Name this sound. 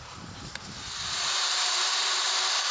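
power drill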